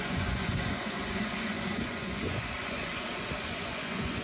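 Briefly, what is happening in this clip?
GWR Castle-class steam locomotive 4079 'Pendennis Castle' hissing steadily as steam escapes at its front end by the cylinders.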